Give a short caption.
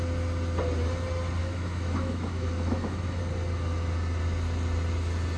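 Volvo EW210D wheeled excavator's diesel engine running steadily as the boom, arm and bucket are worked, with a steady tone over the low engine hum.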